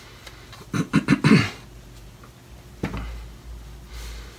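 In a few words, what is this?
breathing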